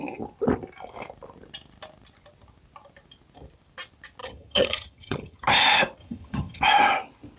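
A man swallowing gulps of water from a jar, then two loud throaty burps about a second apart, near the end.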